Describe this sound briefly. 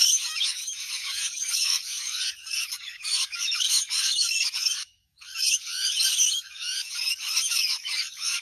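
A flock of rainbow lorikeets chattering and screeching all at once, a dense high-pitched din, with two brief gaps.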